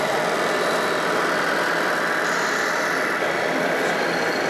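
Steady engine sound from a radio-controlled model truck driving on a layout, over the even din of an exhibition hall.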